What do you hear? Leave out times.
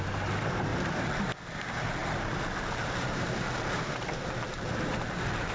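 Car driving on a dirt forest track, heard from inside the cabin: steady engine hum and tyre-on-gravel rumble.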